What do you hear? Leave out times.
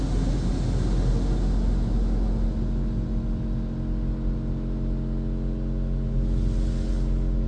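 Automatic car wash spraying water and foam over a car, heard from inside the cabin.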